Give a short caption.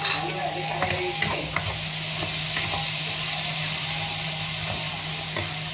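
Prawns, onions and chillies sizzling in hot oil in a frying pan as a spatula stirs them.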